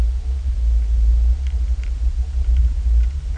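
Low steady underwater rumble picked up by a submerged action camera, with a few faint ticks scattered through it.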